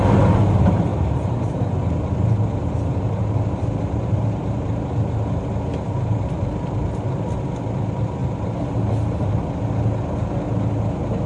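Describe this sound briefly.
Route bus's diesel engine running steadily at low revs, mostly idling, a constant low drone with a slow regular pulse.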